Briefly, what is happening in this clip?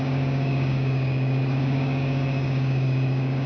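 Napier T9-29 Baby Deltic, a nine-cylinder opposed-piston two-stroke diesel, running steadily at a constant speed in a stationary locomotive, with a deep, even hum.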